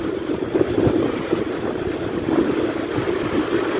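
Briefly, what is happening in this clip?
Sea waves washing up on a sandy beach.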